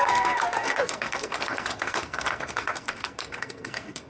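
A small audience applauding, with cheering shouts in the first second. The clapping then thins out and fades.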